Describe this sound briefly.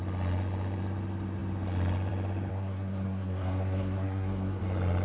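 Massey Ferguson 7495 tractor running steadily under load while pulling a New Holland BB940 large square baler that is baling hay.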